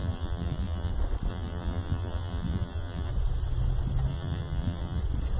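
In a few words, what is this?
craft materials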